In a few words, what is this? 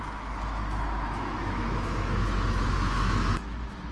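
wind and traffic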